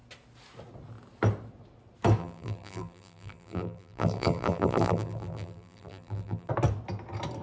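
Pipe wrench clanking and rattling on the metal pipe fittings of a 30-plate flat plate heat exchanger as they are tightened, in irregular sharp knocks and clicks. The loudest knock comes about two seconds in, and a quick run of rattling clicks follows around the middle.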